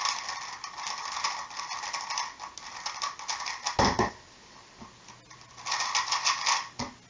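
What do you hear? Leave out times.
Plastic 3x3 speedcube being turned in quick bursts, a rapid clacking of the layers.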